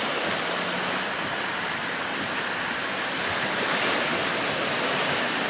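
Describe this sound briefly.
Cars driving through a flooded street, their tyres throwing up water, over the steady hiss of heavy rain.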